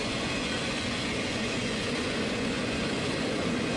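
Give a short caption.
A string of empty freight boxcars rolling past on steel wheels, a steady loud rumble and clatter of wheels over the rail. Thin high squealing tones from the wheels run over it.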